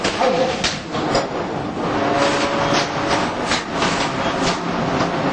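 A steady, busy noise bed broken by frequent short sharp clicks, roughly one or two a second, with faint voices underneath.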